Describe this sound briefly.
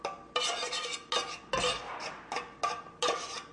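Metal spoon scraping and clinking inside an opened tin can while scooping out canned chicken. It is a quick run of short scrapes.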